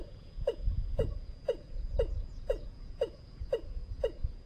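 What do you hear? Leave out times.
Watercock calling.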